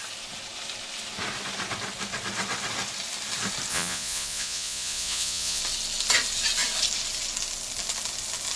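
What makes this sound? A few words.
frying fish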